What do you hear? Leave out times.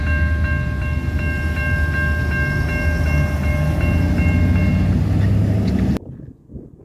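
Grade-crossing warning bell ringing in rapid, even strokes while the gates rise, over a low engine rumble.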